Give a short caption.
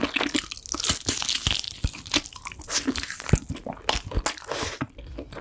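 Close-miked biting and chewing of a sauce-glazed fried chicken drumstick: an irregular run of crisp crunches and sharp clicks.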